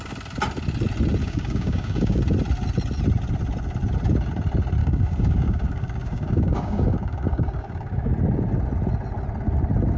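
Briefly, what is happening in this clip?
John Deere 5105 tractor's three-cylinder diesel engine working under load as it pulls a heavily loaded trailer through soft ploughed soil.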